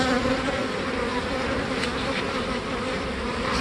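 Honeybees buzzing in flight around an open comb frame: a steady drone, with one bee's pitched hum louder for about the first half second.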